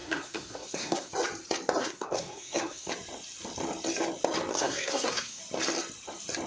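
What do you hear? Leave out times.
A metal spatula scrapes and knocks rapidly and irregularly against a metal kadai, stir-frying diced vegetables in hot oil, with the sizzle of the oil hissing underneath.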